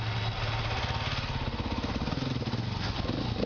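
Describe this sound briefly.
Dirt bike engine running at a steady speed for most of the stretch.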